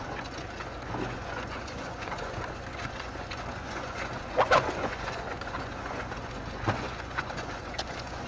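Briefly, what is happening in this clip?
Ferguson plough body cutting through straw stubble, with soil and stalks crackling, tearing and scraping against the steel in a steady rush. A few sharper snaps stand out, the loudest late on.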